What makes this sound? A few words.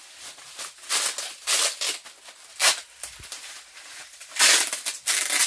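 plastic wrapping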